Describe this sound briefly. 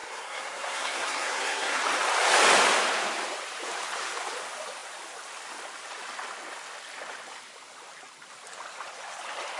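Ocean surf.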